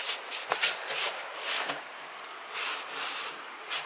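Gloved hands handling a length of black stovepipe, with rustling and rubbing and two light knocks in the first half.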